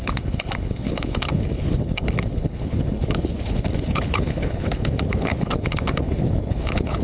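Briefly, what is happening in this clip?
Mountain bike ride down a loose gravel singletrack.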